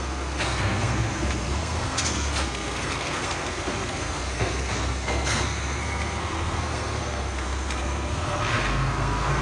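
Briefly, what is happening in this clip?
Engine of a heavy lifting machine running.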